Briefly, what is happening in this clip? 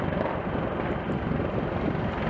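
AH-64 Apache attack helicopter in flight, its rotors and engines making a steady, dense beating noise.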